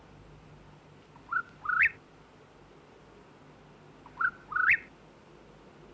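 Two whistled bird-like calls about three seconds apart, each a short rising note followed by a longer note that sweeps higher.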